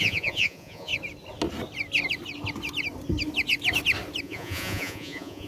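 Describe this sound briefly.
Young American Light Brahma chicks peeping, in quick runs of short high calls that drop in pitch, with a few faint clicks among them.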